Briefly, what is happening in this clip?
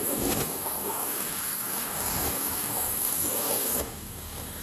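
CNC plasma cutting table at work: a steady machine hum with air hiss, broken by a few abrupt changes.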